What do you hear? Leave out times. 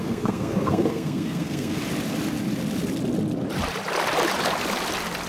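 Muffled underwater bubbling and rumble of a scuba diver's exhaled breath.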